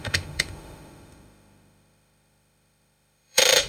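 A few faint computer clicks, then silence, then near the end a short, loud burst of a hip-hop snare roll playing back from the DAW, a rapid run of crisp hits, here with a Pultec-style EQ adding boosted lows and highs.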